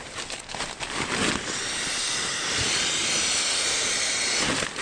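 Steady rush of air for about three seconds as a nylon pump sack is squeezed to inflate a backpacking sleeping pad through its valve, after a second or so of nylon rustling.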